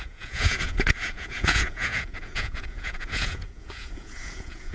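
Snow scraping and hissing under a rider sliding down a groomed slope, swelling in surges as the edges bite, with wind rumbling on the chest-mounted camera's microphone.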